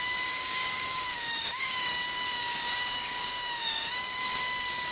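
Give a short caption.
Table saw ripping a thick hardwood board, the cutting noise broken by short dips.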